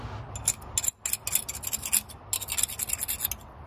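Metal butter knife scraping barnacles and built-up sea growth off a glass bottle, in a string of quick, irregular strokes with a short pause about a second in.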